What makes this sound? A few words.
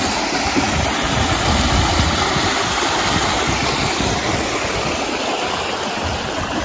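stream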